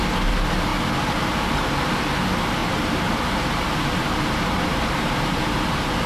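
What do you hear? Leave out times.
Steady room tone.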